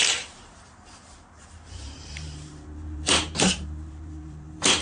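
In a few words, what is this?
sewing machine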